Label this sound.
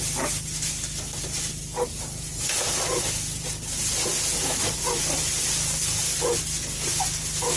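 meerkat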